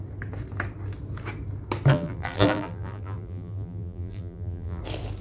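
Clear plastic clamshell food container clicking and crackling as it is opened and the bread roll is handled, with two louder knocks about halfway; near the end a bite into the crusty bread-roll chicken sandwich.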